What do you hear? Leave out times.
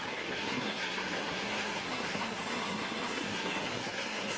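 Long freight train of tank cars and covered wagons rolling past close by: the steady noise of the wagons' wheels running on the rails, loud and even.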